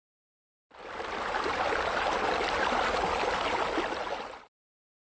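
Running, splashing water like a small waterfall pouring into a pool. It fades in about a second in and fades out near the end.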